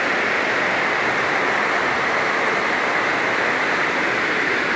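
Fast, muddy floodwater rushing through a flooded street: a steady, even rushing noise with no breaks.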